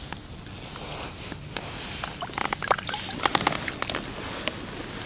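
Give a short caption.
Close handling noises as a crucian carp is taken out of a landing net and held in the hand for unhooking: rustling of net and clothing.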